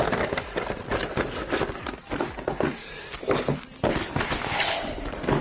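Clear plastic packaging crinkling and small cardboard boxes being handled and set down on a wooden table: a busy run of rustles, crackles and light knocks.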